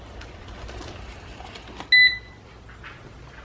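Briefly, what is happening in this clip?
eufy RoboVac 11S robot vacuum running on carpet: a steady, quiet motor hum with a few scattered clicks.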